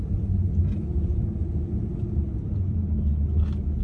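Steady low rumble of a Pontiac G8 sedan being driven, its engine and road noise heard from inside the cabin.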